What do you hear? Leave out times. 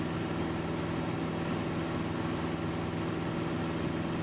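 Single-engine light aircraft's engine and propeller running steadily in cruise, a constant drone heard from inside the cockpit.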